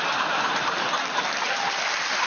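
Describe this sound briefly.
Studio audience applauding a joke, a steady dense clatter of many hands clapping.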